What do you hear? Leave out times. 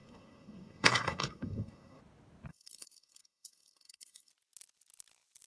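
Metal multi-tool picking and cutting at old stacked leather washers on a hammer handle: sharp clicks and scrapes of metal on leather and wood, with a few louder knocks. After a break the sound turns to light, rapid scratching and tearing as the leather is worked off.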